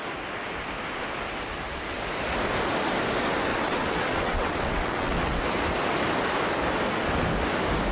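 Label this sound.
ocean waves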